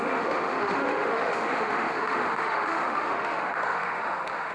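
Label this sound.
applause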